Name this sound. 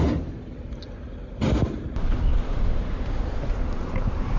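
footsteps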